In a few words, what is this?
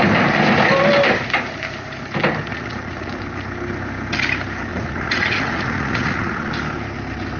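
dump truck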